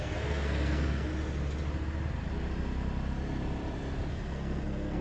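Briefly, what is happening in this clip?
A moving car's engine and road noise: a steady low rumble with a faint engine note that shifts slightly in pitch.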